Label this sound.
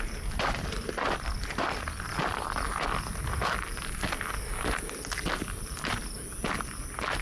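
footsteps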